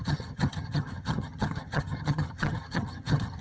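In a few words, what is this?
footsteps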